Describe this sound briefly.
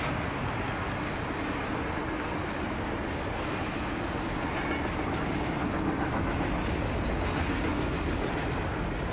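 Double-stack intermodal well cars of a freight train rolling past.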